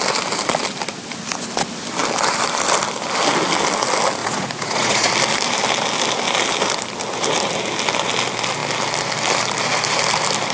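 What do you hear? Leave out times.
Fingertips rubbing and scratching a sheet of crumpled tissue paper: faint, continuous crinkling.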